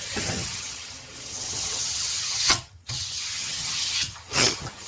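Soft rubbing and handling noises of a wooden panel being moved and turned on the workbench, with a few light knocks and a brief gap about three seconds in.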